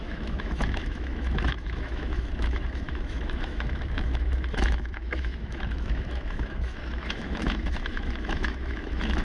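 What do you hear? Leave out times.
Mountain bike ridden fast along a dirt singletrack: a continuous rumble of wind and tyres on the bike-mounted microphone, with frequent small clicks and rattles from the bike over bumps.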